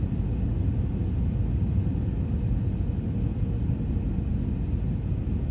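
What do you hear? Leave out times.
Steady cabin noise inside an Airbus A321 on approach with its flaps extended: a low, even rumble of engines and rushing air, with a faint steady hum running through it.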